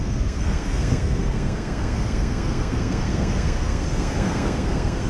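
Breaking surf and foaming whitewater washing over the shallows, a steady loud rush, with wind buffeting the microphone.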